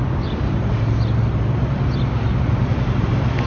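Steady street traffic noise, with a low engine hum running evenly.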